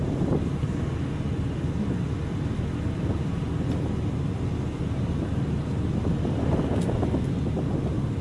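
Steady low rumbling background noise outdoors, with a couple of faint knocks near the start.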